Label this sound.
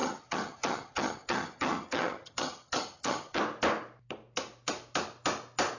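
chisel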